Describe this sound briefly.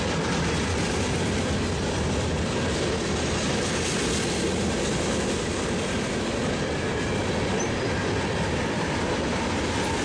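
Mixed freight cars of a Norfolk Southern train rolling steadily past, with a loud continuous rumble of steel wheels and clickety-clack over the rail joints and crossing.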